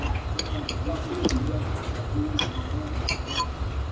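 Metal spoon tapping and clinking against a ceramic soup bowl: scattered light clicks, the sharpest about two and a half seconds in.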